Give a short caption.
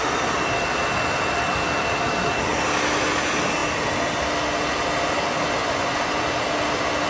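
Handheld hair dryer running steadily: a rushing blast of air with a steady whine from its motor.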